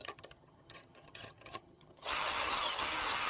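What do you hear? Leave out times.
Cordless drill with a socket driving a lag screw through a metal saddle bracket into a wooden post.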